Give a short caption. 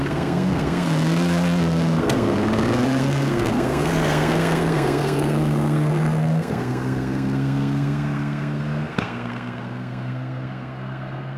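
Rally car engine revving hard through a series of gear changes.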